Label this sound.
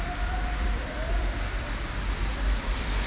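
road noise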